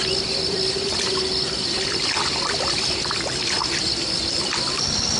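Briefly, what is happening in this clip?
Steady high-pitched drone of insects, unbroken throughout, over a faint low hum. A few light clicks and knocks are scattered through it.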